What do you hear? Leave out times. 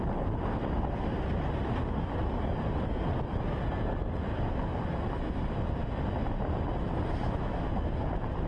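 Golf cart driving steadily along a paved path: a continuous rumble of the cart and its tyres.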